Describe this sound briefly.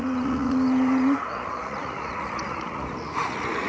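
Naturally aspirated 13B twin-rotor Wankel engine of a 1986 Mazda RX-7 FC under hard acceleration.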